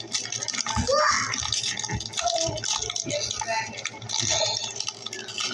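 Foil Pokémon booster pack wrapper crinkling and rustling as hands handle and open it.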